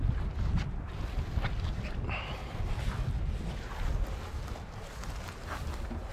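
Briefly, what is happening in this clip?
Wind buffeting the microphone in a steady low rumble, with footsteps and rustling through wet heather and grass tussocks and the swish of a nylon waterproof jacket.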